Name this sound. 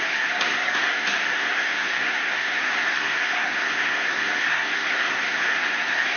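car wash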